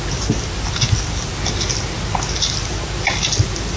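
Cow chewing her afterbirth: faint, irregular wet clicks and smacks from her mouth, with a quick cluster of them about three seconds in.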